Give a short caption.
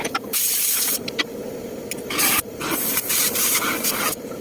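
Oxy-fuel cutting torch cutting through a steel truck chassis frame rail, its gas-fed flame sounding as a rushing noise.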